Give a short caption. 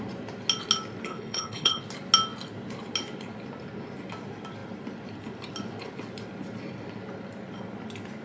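Eating utensils clinking and tapping against dishes.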